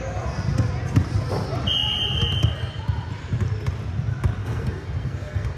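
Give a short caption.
Basketballs bouncing on an indoor gym court during a basketball tryout, heard over a background of players' voices.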